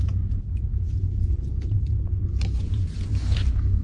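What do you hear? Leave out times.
Steady low rumble inside a car cabin on the road, with scattered light clicks and rustles of things being handled.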